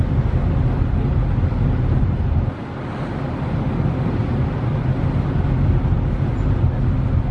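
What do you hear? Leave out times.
Steady low rumble of a ferry under way heard from on board, engine noise and wind on the microphone together.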